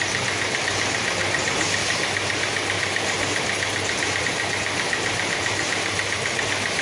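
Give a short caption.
Automatic packaging line running: labeling and horizontal cartoning machines with their conveyors, a steady mechanical whir over a low hum, with a fast, even ticking.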